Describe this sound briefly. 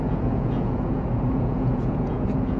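Boat engine running steadily, a constant low hum.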